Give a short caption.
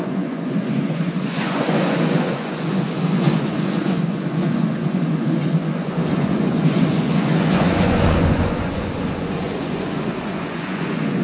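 Surf breaking and washing on a shingle beach, a continuous rushing that swells and fades, with wind gusting on the microphone.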